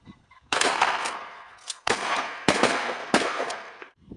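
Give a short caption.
Shotguns firing at birds overhead.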